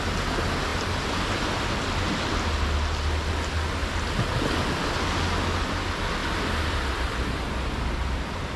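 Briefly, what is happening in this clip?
Wind buffeting the microphone in uneven gusts over a steady rushing wash of noise.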